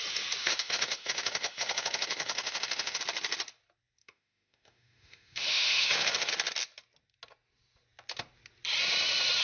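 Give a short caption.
A power tool runs down the bolts of a new engine oil cooler with a fast, rattling run.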